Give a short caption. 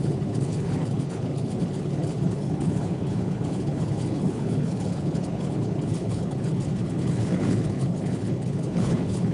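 Car driving at speed on a snow-covered road, heard from inside the cabin.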